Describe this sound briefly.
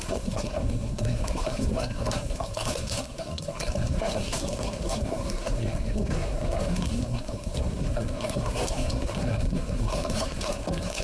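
Water trickling and lapping against a kayak's hull.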